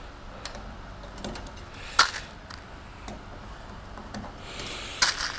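Rivet squeezer setting rivets in aluminium aircraft fuselage skin: scattered light clicks and taps, one sharp click about one and a half seconds in, and a brief hiss with a couple of clicks near the end.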